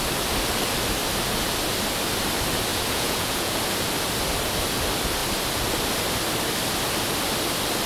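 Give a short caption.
Steady rushing of a shallow mountain river running over rocks, an even hiss without breaks.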